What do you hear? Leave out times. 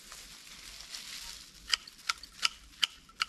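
A run of sharp clicks over a faint crackling rustle.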